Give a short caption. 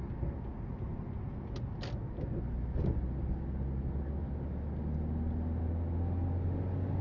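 A car driving, its engine and tyre noise heard from inside the cabin as a steady low rumble.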